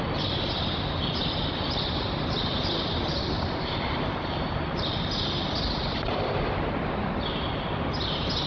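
Steady hiss of hall room tone, with high stepped chirps repeating about once a second. About five and a half seconds in comes one sharp slap, an aikido partner's breakfall onto the mat at the end of a shiho-nage throw.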